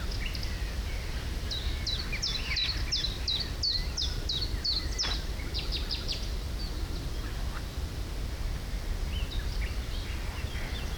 Pan van Persijn, Katwijk, Nederland - Pan van Persijn
Binaural recording. A lot of different birds (like the Cuckoo), planes, children playing, the almost white noise of leaves in the wind.
Zoom H2 recorder with SP-TFB-2 binaural microphones.
19 May, 15:30